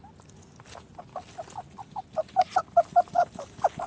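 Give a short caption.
Small animals' calls.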